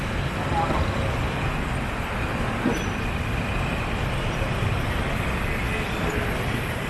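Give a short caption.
Street traffic ambience: motor vehicles running and passing.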